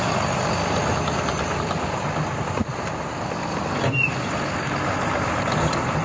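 Heavy diesel engine running steadily under load as a tractor tows a tracked armoured vehicle on a cable, a dense mechanical noise with a low hum, and two brief high squeaks, one just after the start and one about four seconds in.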